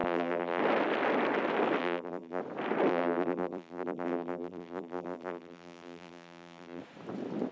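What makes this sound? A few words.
wind noise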